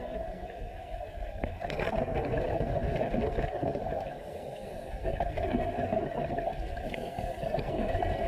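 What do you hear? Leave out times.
Underwater bubbling and gurgling from scuba divers breathing through their regulators.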